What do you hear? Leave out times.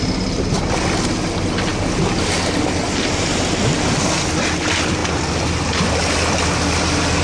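A boat's engine running steadily while under way, with water rushing along the hull and wind on the microphone. A few sharp clicks or knocks sound through it.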